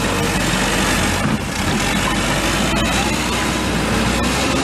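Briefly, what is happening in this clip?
Backhoe loader's diesel engine running steadily.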